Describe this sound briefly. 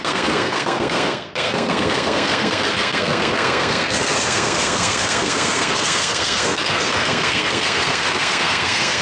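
A long Diwali firecracker string (a ladi) going off in one rapid, unbroken rattle of bangs.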